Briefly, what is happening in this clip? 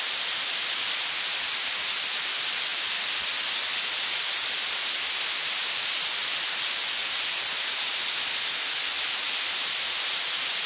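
Violet noise: a steady, high-pitched hiss whose loudness climbs toward the highest pitches, with almost nothing in the bass.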